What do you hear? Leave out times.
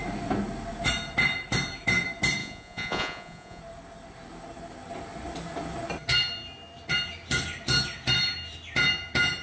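Sharp, ringing metal-on-metal knocks as a steel bar strikes a clutch pressure plate clamped in a lathe's four-jaw chuck.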